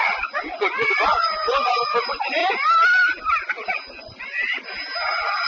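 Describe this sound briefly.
A young child crying and screaming in long, repeated high-pitched wails.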